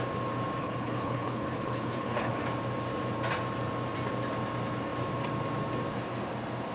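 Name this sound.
vending machine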